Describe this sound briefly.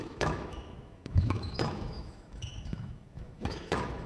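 Squash rally: a quick series of about eight sharp smacks as rackets strike the ball and it hits the front wall and glass walls, with short high squeaks of court shoes between shots.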